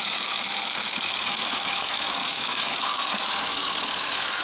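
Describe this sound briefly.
Small electric motor and gears of a vintage Rivarossi model tram whirring steadily as it runs along the track.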